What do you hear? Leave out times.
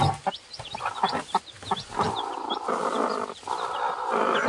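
Domestic chickens clucking and calling.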